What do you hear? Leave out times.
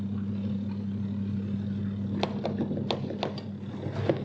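Small portable caravan washing machine on its spin cycle: the spin basket's electric motor hums steadily.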